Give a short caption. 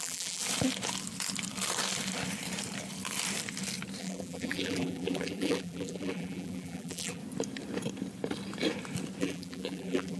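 Close-miked bite into a flaky baked Jamaican beef patty.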